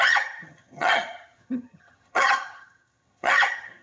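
A puppy barking four times, short sharp barks spaced about a second apart. They are nervous barks at a stuffed toy trapped in a large tin tub, which he is too scared to take out.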